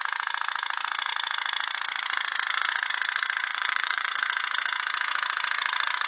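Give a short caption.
Toy pop-pop (putt-putt) tug boat's flame-heated steam engine running, popping rapidly and steadily in a continuous high putter.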